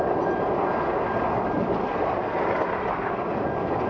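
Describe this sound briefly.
Loud, steady rush of strong wind blowing across the microphone.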